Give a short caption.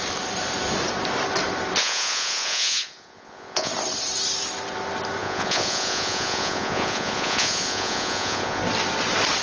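Pulsair air-mixing probe firing compressed air into a tank of fermenting red wine must.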